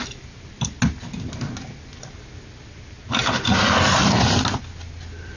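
A few light clicks as die-cast Hot Wheels cars are handled on a hard tabletop, then about a second and a half of rolling noise as a car's small plastic wheels run across the surface.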